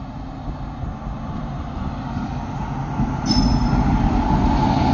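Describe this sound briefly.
WAG9HC electric locomotive hauling a goods train of BCNA covered wagons past at close range.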